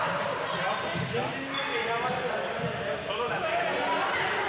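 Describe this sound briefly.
A group of students talking and calling out over one another in a large echoing sports hall, with running footsteps and a few brief sneaker squeaks on the court floor as they play a chasing game.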